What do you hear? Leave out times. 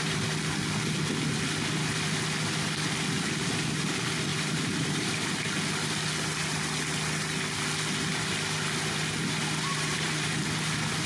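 Steady wash of trickling, running pond water over a constant low hum.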